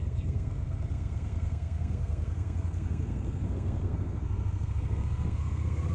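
Honda Shadow cruiser's V-twin engine running as the motorcycle pulls out and rides off, with a whine that rises in pitch near the end as it gathers speed.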